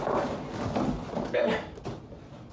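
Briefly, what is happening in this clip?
Cardboard packing material and a small cardboard box being handled and pulled out of a large shipping carton: irregular rustling and scraping with short knocks.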